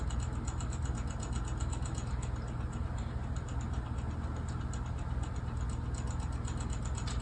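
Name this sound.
wall clock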